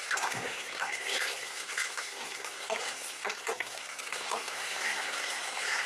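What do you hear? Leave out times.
A stew bubbling and sizzling in a nonstick pan, a steady hiss.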